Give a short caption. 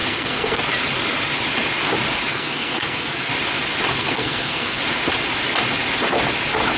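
Machete chopping into a bamboo pole.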